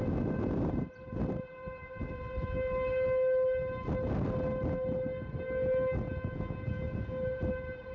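Outdoor tornado warning siren sounding a single steady pitch that swells and fades in loudness as it sweeps around, with wind buffeting the microphone.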